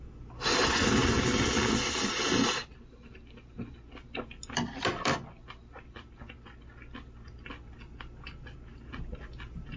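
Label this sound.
noodle slurping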